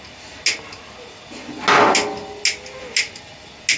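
Sharp metallic clicks from the domed metal bread griddle (saj) and its gas-burner stand being handled, with one louder clank about two seconds in that rings briefly.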